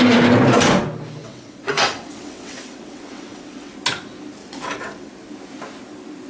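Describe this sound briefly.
Scattered knocks and clatter of hard objects being handled.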